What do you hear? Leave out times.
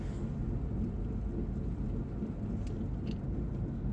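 Road and engine noise inside a moving car's cabin, a steady low rumble.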